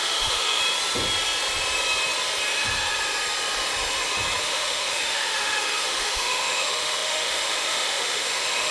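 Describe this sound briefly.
Philips electric hand mixer running steadily with a whine, its beaters working through crumbly bread dough of flour, egg and butter in a plastic bowl.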